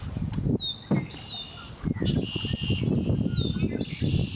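Marsh birds calling: a short high whistled note sliding down, heard about four times, with buzzy trills between, over an uneven low rumble.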